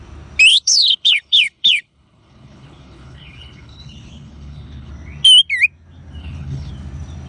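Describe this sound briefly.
Orange-headed thrush (anis merah) giving its ngeban call, loud and close.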